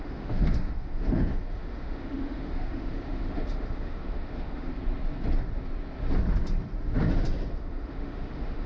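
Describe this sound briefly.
City bus in motion.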